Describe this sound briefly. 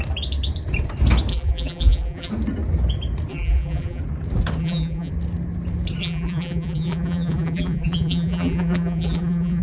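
European goldfinches chirping: short high chirps and twitters scattered throughout.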